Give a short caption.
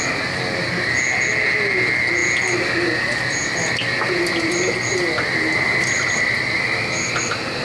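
Night insect chorus of crickets.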